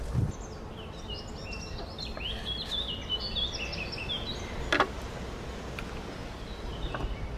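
A songbird singing a rapid string of varied high chirping notes for about four seconds, over steady outdoor background noise. A sharp click about four and a half seconds in, a lighter one near the end, and a soft low thump just after the start.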